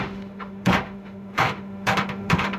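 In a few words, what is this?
sledgehammer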